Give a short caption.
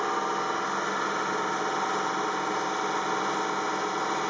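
Grimonprez semi-automatic bridge saw cutting a stone block with its water-cooled circular blade.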